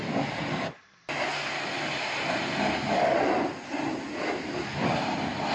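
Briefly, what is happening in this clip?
High-pressure washer jet spraying water onto a car, a steady loud hiss of spray.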